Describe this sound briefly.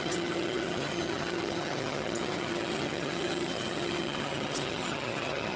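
Boeing 767 jet airliner taxiing.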